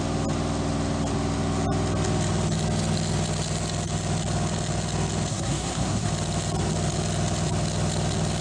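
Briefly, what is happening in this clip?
1963 Oldsmobile Jetfire's turbocharged aluminum V8 running steadily at a fast idle during cam break-in.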